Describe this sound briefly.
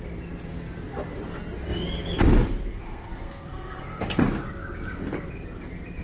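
Car rear door swung open and shut by hand.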